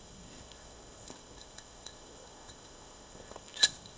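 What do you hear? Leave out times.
Close-miked chewing and biting of a doughnut, mostly quiet with a few sharp mouth clicks.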